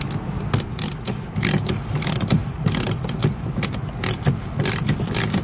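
Ratchet wrench clicking in quick runs of short strokes as it unscrews a glow plug from a Sprinter diesel's aluminum cylinder head.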